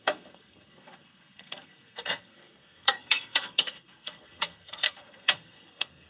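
Sharp metallic clinks and clanks as a thin steel reinforcing bar is worked on the pins of a homemade rebar bending jig with a hand bending lever, forming a stirrup. The clinks come singly at first, then in a quick run of five or six about three seconds in, and a few more after that.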